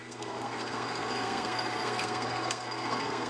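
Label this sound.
metal lathe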